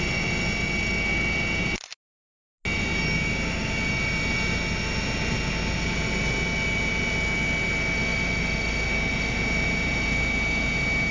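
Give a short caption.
Helicopter in flight heard from on board.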